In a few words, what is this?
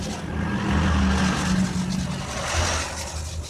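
rubbing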